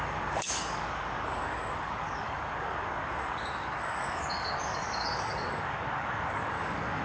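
A golf driver striking a teed ball: one sharp crack with a short ring less than a second in. A steady outdoor background hiss follows, with a few faint bird chirps about four seconds in.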